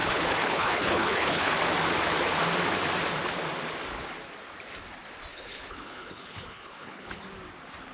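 Cold mountain river rushing as a steady hiss of flowing water, fading away about three and a half to four and a half seconds in. After that only a faint background with a few small clicks remains.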